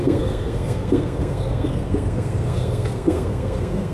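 Steady low hum from a film soundtrack heard through a room's speakers, with three brief soft knocks and a few faint high chirps.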